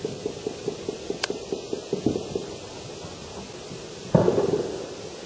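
Distant celebratory gunfire and fireworks. A rapid run of sharp pops, about six a second, lasts for the first two and a half seconds. About four seconds in comes a single louder bang with an echoing tail.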